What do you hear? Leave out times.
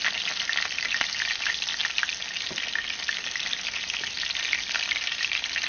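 Panko-breaded haddock fillet sizzling and crackling as it shallow-fries in hot oil in a cast iron skillet.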